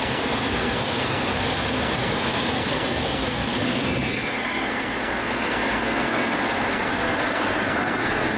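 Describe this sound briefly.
2015 Cummins ISX15 inline-six diesel engine on a test run, held at raised revs with a high turbocharger whistle.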